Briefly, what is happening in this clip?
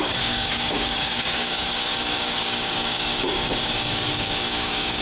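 Manual portable typewriter keys striking now and then, a handful of sharp clacks.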